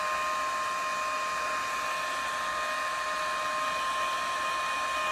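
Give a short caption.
Small handheld electric fan running steadily: a rush of air with a steady high-pitched motor whine.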